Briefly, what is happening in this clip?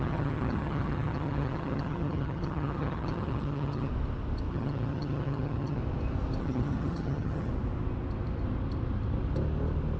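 On-board sound of a 155 cc motorcycle ridden through traffic.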